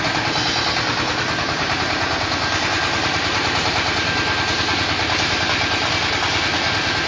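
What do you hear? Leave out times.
Concrete mixer's small engine running steadily at an even speed, a constant mechanical rumble.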